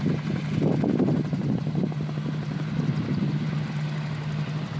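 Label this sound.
blimp engine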